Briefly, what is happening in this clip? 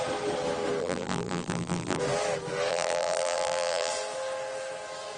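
Steam whistle of Baldwin-built 4-6-2 Pacific locomotive #425, held long with several tones sounding together over steam hiss.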